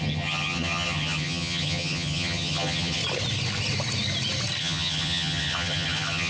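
Dense chorus of wildlife calls from the waterside reeds, busy overlapping chirping throughout.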